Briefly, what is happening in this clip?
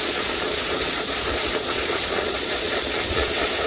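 Gravity-feed airbrush spraying white base-coat paint onto spinner blades.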